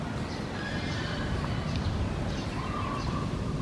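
A few faint, short animal calls, each held at a steady pitch for about half a second, over a steady low rumble of background noise.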